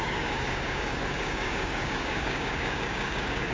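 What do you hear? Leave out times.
PKP class SU45 diesel locomotive hauling passenger coaches past at close range.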